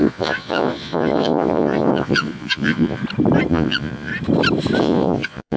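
Domestic helmeted guinea fowl calling, a rapid, overlapping string of harsh, grating cackles, several a second, that breaks off suddenly near the end.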